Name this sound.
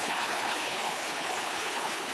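ocean waves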